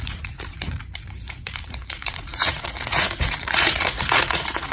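Foil wrapper of a Pokémon Astral Radiance booster pack crinkling as it is torn open. The crackling grows louder about two and a half seconds in.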